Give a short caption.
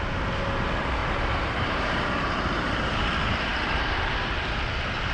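Steady wind rush on the microphone of a camera riding on a moving bicycle, over road and traffic noise from passing vehicles.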